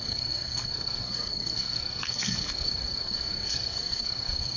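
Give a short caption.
A cricket trilling steadily on one high note through the summer night.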